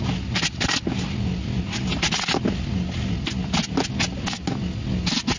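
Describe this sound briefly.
Pneumatic upholstery staple guns firing in quick sharp clicks as leatherette is stapled onto office chair frames.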